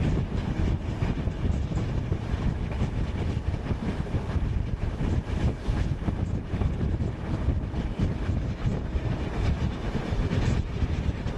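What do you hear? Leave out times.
Shiv Ganga Express sleeper-class coach running along the track, heard from inside the coach: a steady, loud rumble of wheels and coach on the rails.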